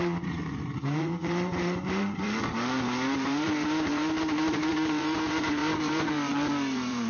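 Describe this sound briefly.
Isuzu Trooper's engine being revved.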